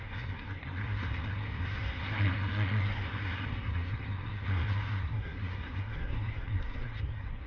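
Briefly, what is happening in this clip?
Mountain bike ridden fast down a rocky, cobbled trail: wind buffeting the camera's microphone, with frequent knocks and rattles as the bike jolts over the stones.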